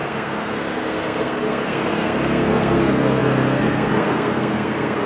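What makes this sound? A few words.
vehicle engine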